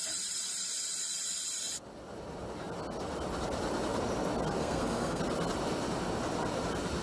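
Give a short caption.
Steam hissing from a standing express steam locomotive.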